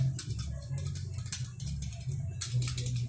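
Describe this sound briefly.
Hands seasoning raw chicken wings in a glass baking dish: dried oregano shaken from a small glass over the wings, with irregular light taps and clicks of glass and wings against the dish.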